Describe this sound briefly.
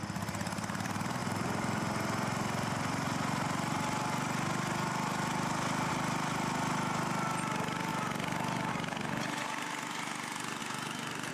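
John Deere 140 riding lawn mower's single-cylinder engine running steadily while the tractor is driven.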